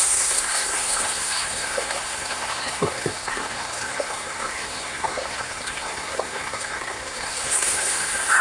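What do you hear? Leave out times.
A frog calling at night.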